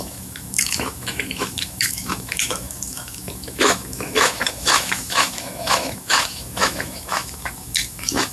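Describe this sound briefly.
Close-miked mouth sounds of a person eating oat fufu and bitterleaf soup by hand: chewing, wet lip smacks and many short sharp clicks.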